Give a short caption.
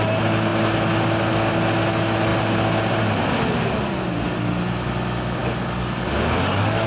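Engine of a DESEC TL 70 tracklayer running steadily.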